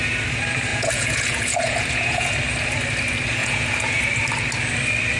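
Water poured from a plastic jug into a flat lap's plastic drip tank, splashing into the water gathering inside. A few light knocks between a half and two seconds in.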